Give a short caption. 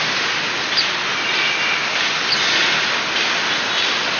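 Steady rushing outdoor background noise, even in level throughout.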